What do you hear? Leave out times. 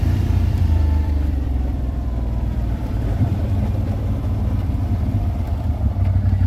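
ATV engine running.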